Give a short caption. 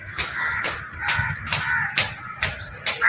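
Crows cawing repeatedly, with small birds chirping high and short.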